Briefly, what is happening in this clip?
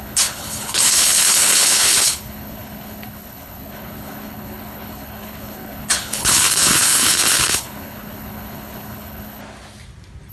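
Workshop sounds.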